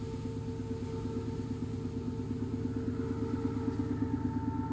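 Locomotive of a passenger train working up a grade, a steady mechanical rumble with a few held tones, slowly growing louder as it approaches.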